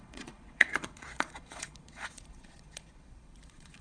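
Irregular light clicks and taps of long acrylic nails and small plastic acrylic-powder jars being handled and set down, the loudest just under a second in, thinning out after the first half.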